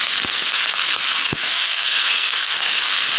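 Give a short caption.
Cooking oil trickling onto a hot earthenware pan.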